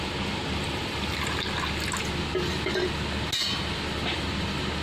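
Water poured from a steel container into a small steel bowl of leftover printer ink, rinsing it out, with a few small clinks and drips. A single sharp clink about three and a half seconds in.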